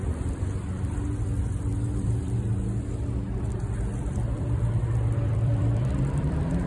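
Water pouring from a watering can onto the soil of potted plants, under a steady low engine hum that rises in pitch near the end.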